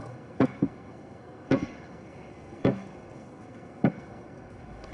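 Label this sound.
knock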